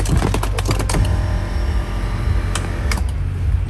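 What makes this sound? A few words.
camera handling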